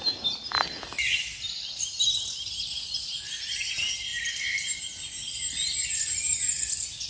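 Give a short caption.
Several songbirds singing.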